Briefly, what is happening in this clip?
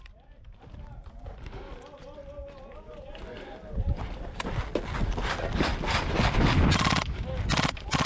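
Airsoft rifle firing in full-auto, several short bursts of rapid shots spaced through the stretch, with pauses between.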